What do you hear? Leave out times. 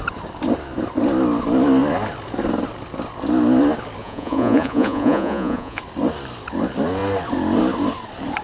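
Dirt bike engine revving up and down repeatedly as the throttle is opened and closed on a wooded trail, heard from a helmet-mounted camera.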